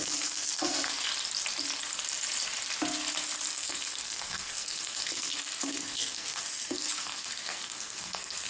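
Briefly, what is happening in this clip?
Diced guanciale and pancetta sizzling steadily as the fat renders in an enamelled cast-iron pan.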